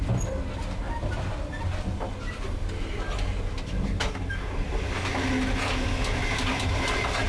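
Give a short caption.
Indian Pacific passenger train in motion, heard from inside the carriages: a steady low rumble with scattered clicks and knocks.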